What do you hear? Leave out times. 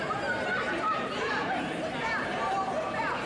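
Crowd chatter: many people talking over one another at once, steady throughout.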